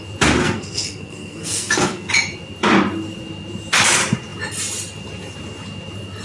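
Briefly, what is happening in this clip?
Knife strokes and knocks on a plastic cutting board as an apple is sliced.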